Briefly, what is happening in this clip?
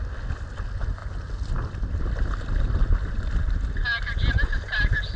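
Wind buffeting the microphone of a camera on a kayak's bow, with choppy water slapping and splashing against the hull.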